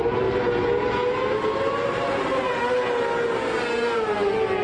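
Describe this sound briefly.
Micro sprint car's high-revving motorcycle engine running at speed as it laps.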